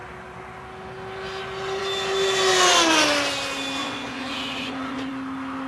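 Electric RC airplane with an AXI 5330 outrunner motor and a 16x16 APC propeller making a high-speed pass. A steady propeller whine swells to its loudest about three seconds in, drops in pitch as the plane goes by, and carries on at the lower pitch.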